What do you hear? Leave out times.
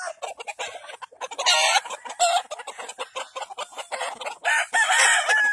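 Gamefowl roosters crowing one after another.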